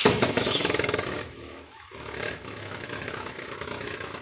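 Beyblade Burst spinning top launched with a pull-string launcher into a clear plastic stadium: a sudden loud start, then the metal-and-plastic top rattling and whirring as it skids around the stadium floor, settling after about a second and a half into a steadier, quieter grinding spin.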